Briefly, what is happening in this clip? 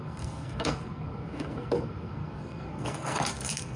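Small objects handled and set down on a wooden desk, with scattered clicks and knocks and bits of plastic crinkling.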